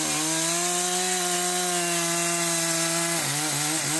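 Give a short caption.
Big-bore 52 mm Husqvarna 372XP two-stroke chainsaw, fitted with a 272XP pop-up piston, idling.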